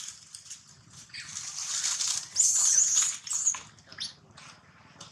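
Young long-tailed macaques squealing in high-pitched, wavering screeches, loudest from about two and a half to four seconds in, with a short chirp just after. A rustling hiss of dry leaves runs under them.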